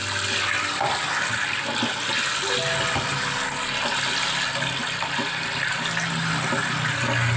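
Tap water running steadily into a stainless-steel sink and splashing in a plastic bowl as raw prawns are rinsed by hand under it. A sharp click comes near the start and a lighter knock about a second later.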